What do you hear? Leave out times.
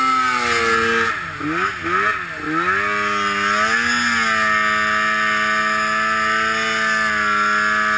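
Snowmobile engine running hard through deep powder, its pitch wavering with the throttle.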